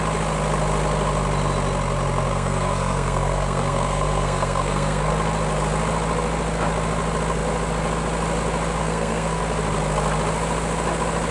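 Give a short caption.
Diesel engines of a JCB backhoe loader and a tractor running steadily.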